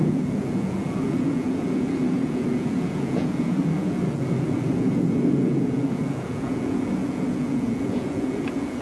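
Wind buffeting a camcorder microphone: a steady rumbling noise that swells and eases in gusts, with a faint steady high whine underneath.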